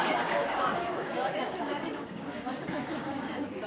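Audience in a lecture hall chattering, many voices talking over one another in answer to a question, slowly dying down.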